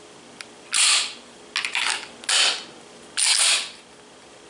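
Semi-automatic pistol's slide being racked by hand: four loud, sharp metallic clacks about a second apart, with a quick run of smaller clicks between the first two.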